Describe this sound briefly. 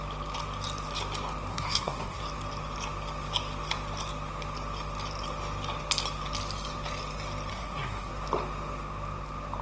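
Close-miked chewing of roast pork belly and roast beef, with scattered short crunches and wet clicks, a few louder than the rest, over a steady low hum.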